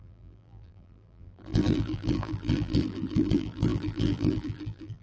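Small go-kart engine pull-started: it catches about one and a half seconds in and runs roughly with loud, uneven firing for about three and a half seconds, then dies near the end.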